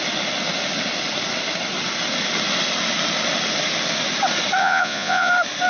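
Open fire hydrant jetting water across the street, a steady rushing hiss. About two-thirds through, four or five short, loud, high-pitched yells cut across it.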